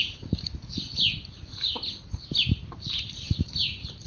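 Birds chirping, a short falling chirp repeated roughly twice a second, over a dog eating from a plastic bowl, its chewing and gulping giving short low clicks and knocks that are the loudest sounds.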